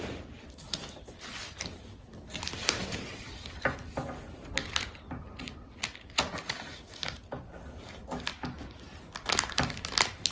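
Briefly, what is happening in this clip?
Scissors snipping through a book-covering sheet, with the paper rustling and crinkling as it is handled.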